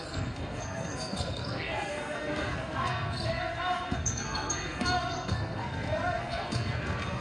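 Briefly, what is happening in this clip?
A basketball game in play in a large gym: the ball bouncing on the hardwood, short high sneaker squeaks and steady crowd chatter.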